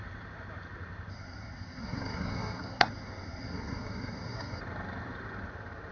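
ATV engines running at low revs, fairly quiet, swelling briefly about one and a half seconds in as the throttle is opened. One sharp click about two and a half seconds in.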